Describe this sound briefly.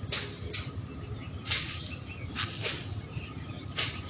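An insect trilling steadily in a rapid, high-pitched pulsing chirr, with scattered short bird chirps and a few faint clicks.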